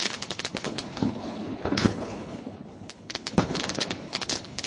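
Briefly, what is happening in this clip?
Aerial fireworks going off.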